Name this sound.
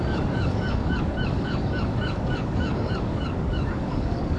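bird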